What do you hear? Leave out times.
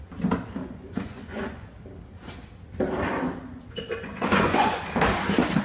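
Cardboard sheets being handled, slid and rolled into a triangle tube on a motorised tube-rolling tool: scattered knocks and rustles.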